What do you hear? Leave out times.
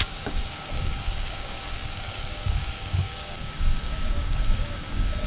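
Hand saw cutting dark wood in fast, even back-and-forth strokes, with a thin-bladed frame saw doing the cutting in the last stretch.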